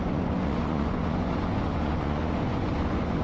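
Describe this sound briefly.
Light aircraft's engine and propeller running steadily in cruise flight, holding one unchanging pitch under a constant rush of air.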